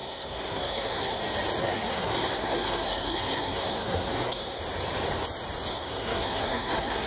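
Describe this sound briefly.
CSX mixed freight train's cars rolling steadily past, with wheels clacking over the rail joints.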